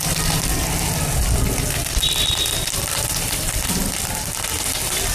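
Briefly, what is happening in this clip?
Tempering spluttering in hot oil in a pan: many irregular pops and crackles, over a low steady hum.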